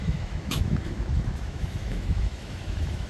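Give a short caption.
Wind buffeting the microphone outdoors: a low, uneven rumble that gusts up and down.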